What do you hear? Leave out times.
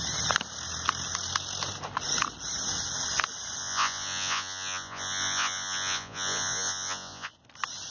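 Lego Technic RC snowmobile driven by two buggy motors through planetary hubs: the motors and gears whine, rising and falling in pitch as it speeds up and slows. Its plastic tracks clatter and crunch through the snow.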